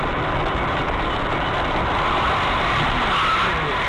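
Steady road and wind noise of a car driving at speed, heard from inside the cabin through a dashcam microphone.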